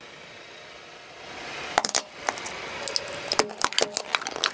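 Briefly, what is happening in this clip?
Glass crushed under a car tyre.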